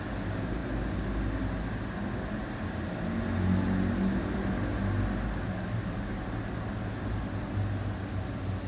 Recorded in the morning, with a cellphone in the interior of an apartment, there is a constant kind of hiss coming from a pc tower. Still, you can hear the characteristic sound of airplanes, people, and cars